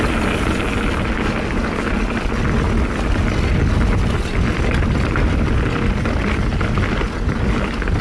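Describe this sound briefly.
A mountain bike rolling fast down a dry dirt forest trail: a steady rush of wind on the helmet or handlebar camera's microphone over tyres rumbling and crackling on dirt and loose stones.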